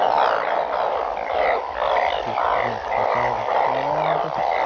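A dense chorus of frogs calling after heavy rain, a continuous pulsing din with many short higher chirps over it. A few low, gliding croaks stand out about halfway through.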